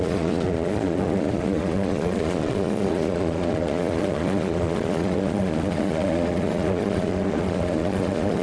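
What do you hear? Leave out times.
Steady mechanical hum holding several low tones, unchanged throughout.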